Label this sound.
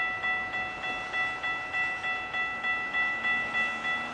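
crossing bell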